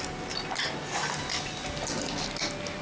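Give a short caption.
Close-up chewing of a big, crispy potato-filled samosa: irregular crunches and mouth clicks.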